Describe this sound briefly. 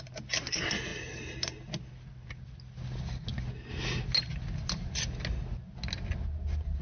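Irregular metallic clicks and clinks of hand tools on a snowmobile's power valve cable adjuster, as a wrench works the adjuster and its jam nut.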